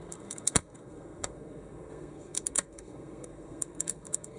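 A fingernail picking and peeling at the glossy plastic outer wrapper of a toy capsule, giving scattered sharp clicks and crackles. The sharpest click comes just under a second in.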